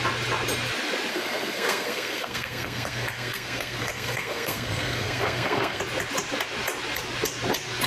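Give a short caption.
Hammer tapping small nails into a stacked leather heel on an upturned work boot.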